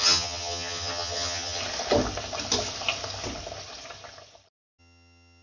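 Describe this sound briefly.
Kachoris deep-frying in hot ghee in a kadhai: a steady, faint sizzle.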